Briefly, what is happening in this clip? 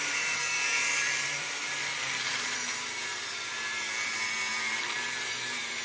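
Angle grinder cutting through the weld of a steel bracket clamped in a vise.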